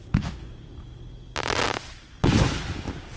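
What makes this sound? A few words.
firework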